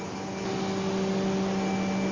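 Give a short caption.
Large Cummins standby generator sets running steadily under load, a loud continuous drone with a strong low hum.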